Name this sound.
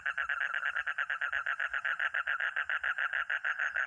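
frog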